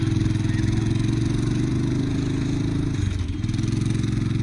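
Engine of a paraglider tow machine running steadily under load, with a brief dip in pitch about three seconds in before it steadies again.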